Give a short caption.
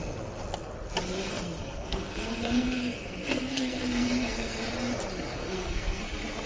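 Small electric motor whining.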